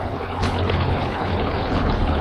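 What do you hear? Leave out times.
A car driving past on a cobblestone street, its tyres rumbling on the stone setts.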